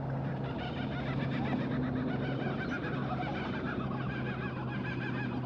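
Laughing kookaburra calling: a rapid, rhythmic cackling laugh that starts about a second in and keeps going, over a low steady hum.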